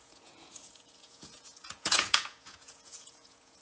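Small handling noises as gloved hands work a plastic nail tip and small manicure tools on a marble table: faint rustles, then a short cluster of light clicks and scrapes about two seconds in.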